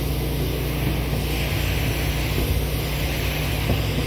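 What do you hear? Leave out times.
Pressure washer spraying a high-pressure water jet from its wand onto a wooden deck.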